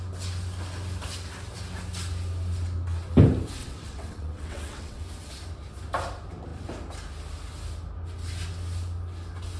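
A push broom sweeping a bare concrete floor in repeated scraping strokes, over a steady low hum. A heavy thump comes about three and a half seconds in, and a sharper knock a few seconds later.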